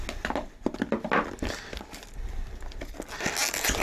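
Cardboard filament box being cut and torn open by hand: a run of scattered clicks, scrapes and short tearing and crinkling noises from the packaging.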